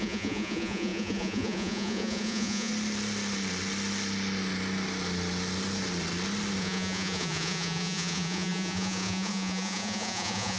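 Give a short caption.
Limited Pro Stock pulling tractor's turbocharged diesel engine running flat out under load during a pull, its pitch wavering slightly.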